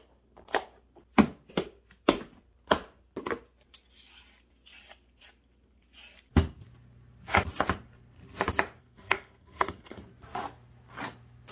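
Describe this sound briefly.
Kitchen food-prep handling: irregular knocks and taps of bowls, containers and food being set down on a countertop and plastic cutting board, with a few stretches of paper rustling.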